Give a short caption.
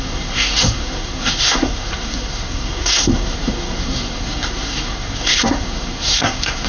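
SOG Salute folding knife's clip-point blade slicing through corrugated cardboard.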